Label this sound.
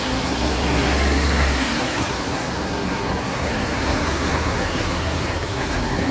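road traffic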